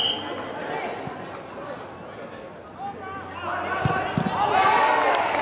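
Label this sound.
whistle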